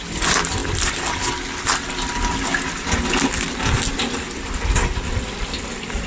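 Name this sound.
footsteps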